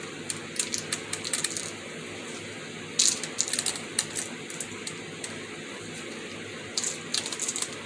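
Light, irregular clicks and ticks as gloved fingers pick up small fake sprinkles and set them onto a foam craft piece, over a steady low hum.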